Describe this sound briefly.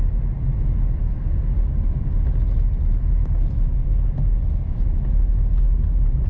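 Steady low rumble of a pickup truck driving on a snow-covered road, heard from inside the cab: engine and tyre noise.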